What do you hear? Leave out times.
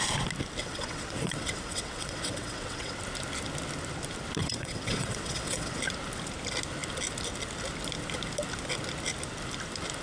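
Underwater reef ambience: a faint steady hiss with scattered sharp clicks, a handful of them louder than the rest.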